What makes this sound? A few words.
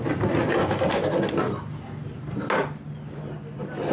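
wooden block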